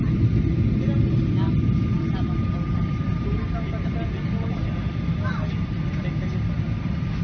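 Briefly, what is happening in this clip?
Airliner cabin noise heard from a window seat: the steady low rumble of the jet engines and airflow.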